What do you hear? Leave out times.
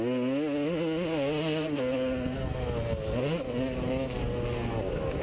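Yamaha YZ125 two-stroke motocross engine ridden hard, its pitch climbing and dropping back again and again as the throttle is worked.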